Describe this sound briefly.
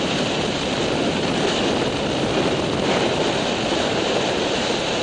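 Engine of an off-road vehicle running steadily under way on a dirt trail, mixed with dense wind and ride noise on the camera.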